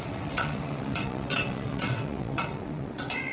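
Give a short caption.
Cats meowing for mackerel.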